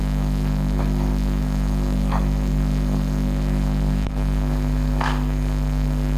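Steady electrical mains hum, with a few faint short noises and one sharp click a little past the middle.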